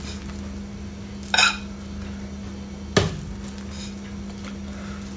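A metal spoon scooping cooked rice out of a metal saucepan onto a ceramic plate: a few separate scrapes and clinks of spoon on pot and plate, over a steady low hum.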